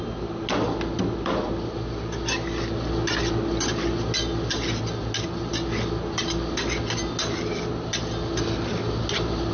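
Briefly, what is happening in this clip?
Two metal spatulas chopping and scraping chocolate pieces into an ice cream base on a stainless-steel cold plate: rapid clicking taps and metal-on-metal scrapes.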